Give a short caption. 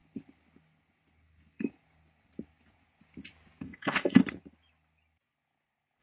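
Small metal engine parts clicking and tapping as they are handled and fitted by hand.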